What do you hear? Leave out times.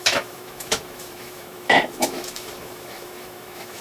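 Cookware clattering on a stovetop: scattered knocks, scrapes and clinks of pots, pans, lids and a wooden spoon stirring in a frying pan.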